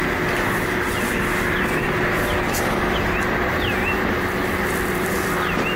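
Steady background hum with a thin steady tone in it, and faint short high chirps every half second or so.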